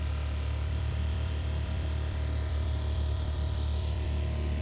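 Small boat's engine running steadily under way, a constant low drone.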